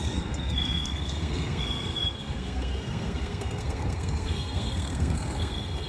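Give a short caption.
City street traffic: a steady low rumble of auto-rickshaws and motorbikes passing close by, with thin high-pitched tones coming and going over it.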